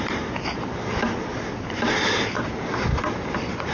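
Handling noise from a metal microscope lamp housing and its cord: light rubbing with a few sharp clicks, about five over the four seconds.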